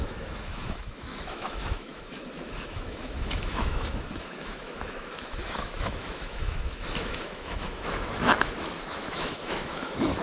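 Handling noise of rope being knotted onto an iron anchor ring: soft rustles and small scattered clicks, with a sharper click about eight and a half seconds in, over a light wash of wind on the microphone.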